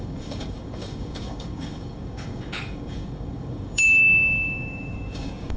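A single bright ding about three and a half seconds in: one clear high bell-like tone that rings and fades for about a second and a half, then stops short. Before it, only faint clicks and rustles.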